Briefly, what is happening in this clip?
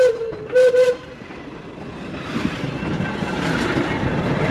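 Steam locomotive whistles from an approaching doubleheaded steam train: one long blast.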